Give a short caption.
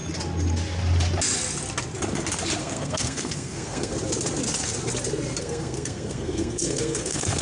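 Domestic fancy pigeons cooing over and over.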